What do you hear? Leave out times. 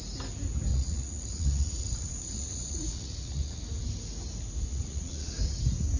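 Steady, high-pitched drone of a summer cicada chorus, with a low rumble underneath.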